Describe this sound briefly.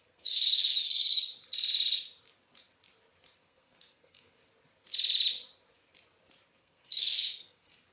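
Female prinia (prenjak) giving its trilled 'ngetir' call.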